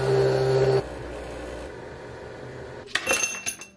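Nespresso Vertuo coffee machine running steadily at the end of a brew, cutting off suddenly about a second in. About three seconds in, ice cubes clink into a glass in a quick run of sharp, ringing clinks.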